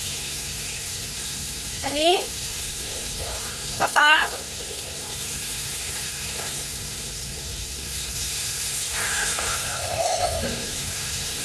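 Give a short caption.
Food frying in a hot pan or on a grill, a steady sizzling hiss that starts suddenly and holds even throughout.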